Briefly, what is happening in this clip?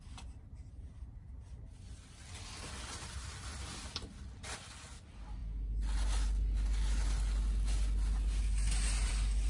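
Hands handling floured balls of bread dough and setting them into a metal baking pan: scattered soft taps and rubbing.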